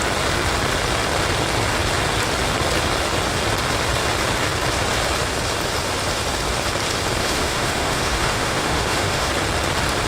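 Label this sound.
rain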